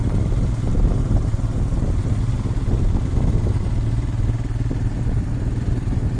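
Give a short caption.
Motorcycle engine running steadily while riding, heard from on the bike itself along with low wind and road rumble.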